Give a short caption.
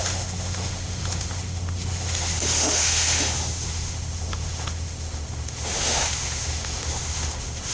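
Small lake waves lapping on a sandy shore, heard up close.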